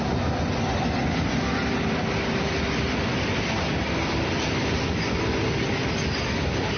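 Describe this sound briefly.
A freight train of covered wagons behind an electric locomotive runs past at close range. The wheels and wagons make a steady, loud rumble and clatter on the rails.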